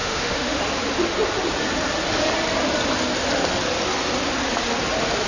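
Small fountain jets splashing into a shallow indoor pool: a steady, even hiss of falling water.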